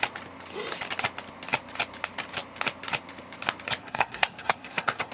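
A deck of tarot cards being shuffled by hand: a quick, uneven run of card clicks that goes on without a break.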